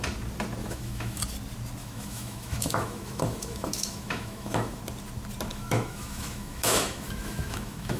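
Irregular sharp clicks and taps of small hard objects as an inline RJ45 Ethernet coupler's plastic housing is handled and worked on, the loudest about six and a half seconds in, over a low steady hum.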